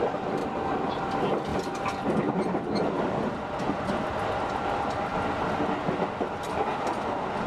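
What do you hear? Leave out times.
JR West 223 series electric multiple unit motor car (KuMoHa 223) running along the line: a steady rumble of wheels on rail with scattered sharp rail-joint clicks. Faint steady motor whines come and go, from the VVVF inverter-driven traction motors.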